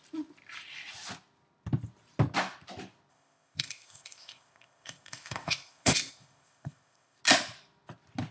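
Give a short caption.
Cardboard trading-card boxes being handled by gloved hands: irregular knocks and thunks as boxes are set down, with scraping and rustling as they slide across the table and one is pulled out of its case.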